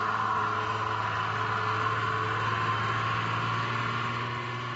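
Engine of an airport aircraft tow tractor driving away, a steady hum with a higher whine, fading as it pulls off.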